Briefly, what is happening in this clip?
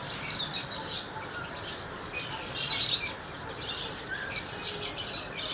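Many small caged birds, lovebirds among them, chirping and chattering: a dense, continual stream of short, high, shrill chirps with a few whistled glides mixed in.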